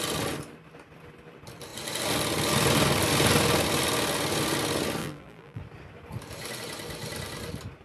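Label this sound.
sewing machine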